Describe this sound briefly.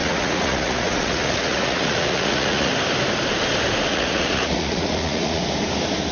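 Fast river water rushing steadily over rocks, a loud even noise.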